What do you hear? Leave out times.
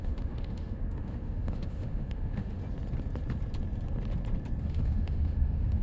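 Vehicle driving on a gravel dirt road, heard from inside the cab: a steady low rumble of engine and tyres with frequent small clicks and rattles.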